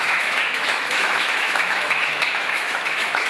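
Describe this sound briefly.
Audience applauding.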